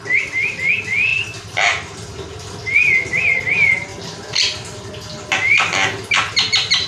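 Javan myna singing continuously: groups of three or four quick rising whistled notes, broken by a few short sharp calls, and a fast run of chattering notes in the second half.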